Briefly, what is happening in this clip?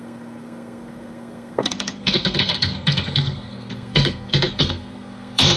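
Typing on a computer keyboard.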